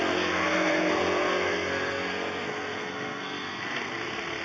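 A motorbike passing by on the street: its engine swells, peaks about a second in and fades as it goes, its pitch sliding down. A steady low street hum continues underneath.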